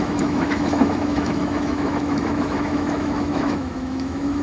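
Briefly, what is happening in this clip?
Excavator screening bucket at work: soil and small stone pouring through the mesh with a dense rattling hiss, over the steady hum of the running Hyundai excavator.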